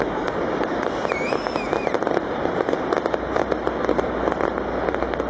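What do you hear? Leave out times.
Fireworks crackling and popping in a dense, rapid stream of small sharp reports, without a break.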